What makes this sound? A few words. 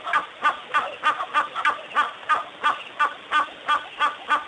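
animal call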